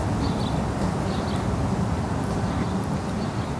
Rue de Flodorp, Bruxelles, Belgique - Children playing football
Des enfants jouent au foot.